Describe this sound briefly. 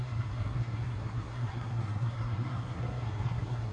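Steady low rumble of a moving passenger train, heard inside a couchette car as it runs along the track, with an occasional knock.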